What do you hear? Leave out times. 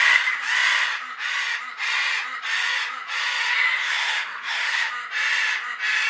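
Macaws screaming.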